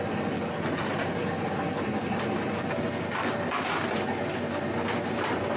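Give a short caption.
Work-kitchen background: a steady machine hum under scattered clicks and knocks from handling utensils.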